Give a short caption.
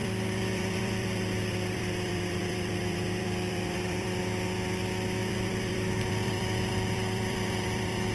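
Ultralight trike's engine and propeller running steadily in flight, over a constant rushing hiss.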